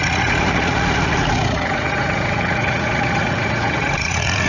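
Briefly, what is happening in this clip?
Kubota L3200D tractor's D1503 three-cylinder diesel engine running.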